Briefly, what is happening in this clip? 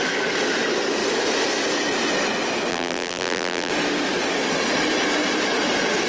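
Freight train's loaded container flat wagons rolling past close by: a steady, loud rumble and clatter of wheels on the rail joints, with a faint high ringing over it.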